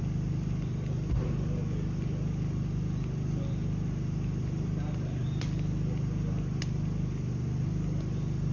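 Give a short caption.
Wood fire catching in a steel fire pit.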